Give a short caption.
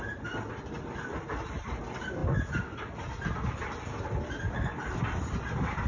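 A carousel turning: a steady rumble and clatter from the rotating platform and its drive, with a few louder knocks.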